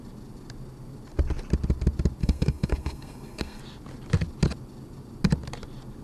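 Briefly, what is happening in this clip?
Typing on a computer keyboard.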